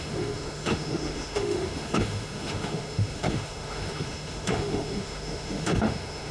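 A hand tool chopping into packed clay soil in regular strokes, five sharp strikes about a second and a quarter apart.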